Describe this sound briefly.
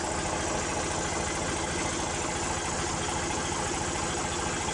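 An engine idling steadily.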